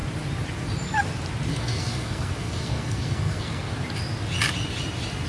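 Puppy lapping milk from a plastic bowl, a few faint wet clicks over a steady low rumble, with a brief high chirp about a second in.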